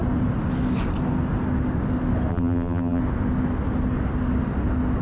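A steady low rumble with a pulsing hum running through it, and faint bird chirps about two and a half seconds in.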